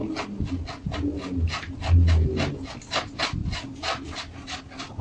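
Quick rasping strokes, about five a second, with low knocks and thuds from handling a homemade generator's transformer core and wooden frame.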